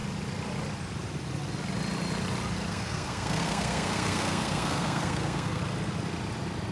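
A small engine running steadily close by. The noise swells for a couple of seconds around the middle.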